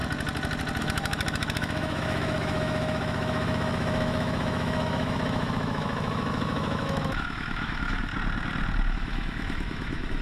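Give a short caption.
The single-cylinder diesel engine of a two-wheel walking tractor running steadily as it pulls a trailer, a rapid even pulsing.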